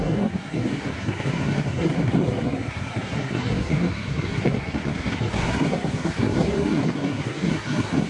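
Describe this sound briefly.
A vehicle engine running steadily.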